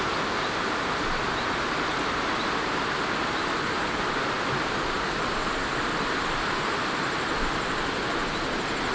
魯拉克斯吊橋, Jinfeng Township, Taitung County - Walking on the suspension bridge
Stream sound, Walking on the suspension bridge, Bird cry